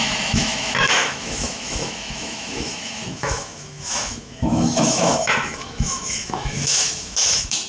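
Thin wooden rolling pin rolling and knocking against a table as a sheet of unleavened dough is rolled out, with the dough lifted and flapped back down between passes; an irregular run of soft knocks and rubbing.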